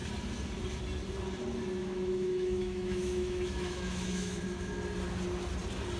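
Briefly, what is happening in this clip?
Freight train's boxcars and flatcars rolling past close by: a steady rumble of steel wheels on the rails, with thin wheel squeals that come and go.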